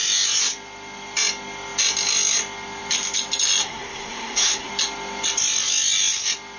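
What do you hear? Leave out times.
Bench grinder running with a steady hum while the cut edge of a metal cheese grater is pressed to its wheel to smooth it.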